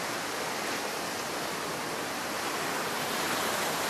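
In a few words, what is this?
ocean waves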